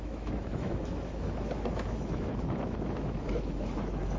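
Steady low rumble of a fishing boat under way, with wind buffeting the microphone and scattered light clicks and knocks.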